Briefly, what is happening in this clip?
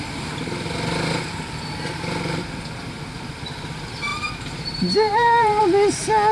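Suzuki Raider 150 Fi's single-cylinder engine running at low speed in slow traffic.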